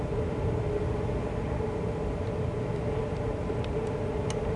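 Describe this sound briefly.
Steady rumbling noise with a low hum and a few faint ticks.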